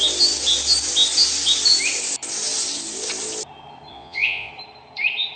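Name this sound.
bird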